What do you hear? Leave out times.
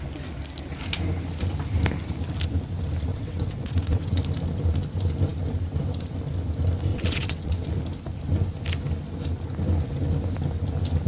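Wood fire burning in a fireplace, crackling faintly with scattered small pops.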